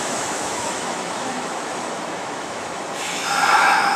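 Kintetsu electric train moving along the platform, a steady rumble of wheels and running gear. About two and a half seconds in, a louder, brighter rush of noise swells for about a second and then cuts off suddenly.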